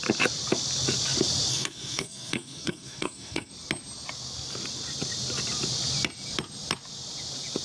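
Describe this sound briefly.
A metal digging tool picking at hard, gravelly soil.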